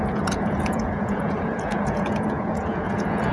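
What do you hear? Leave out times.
Dog eating meat scraps.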